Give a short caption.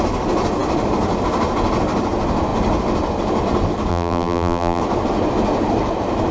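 Train running along the line behind NZR Ab-class steam locomotive 608, heard from the front of a locomotive coupled close behind its tender: a loud, steady rumble of wheels on the rails with some clatter.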